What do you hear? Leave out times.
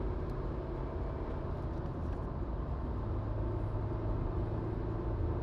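A car driving on a wet road: a steady low rumble of engine and tyre noise, with the engine note drifting gently up and down and a few light clicks.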